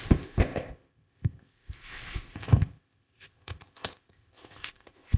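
A vinyl coin-collection binder and its plastic-sleeved pages being handled, flipped over and opened: a string of sharp clicks and knocks, with plastic rustling between them.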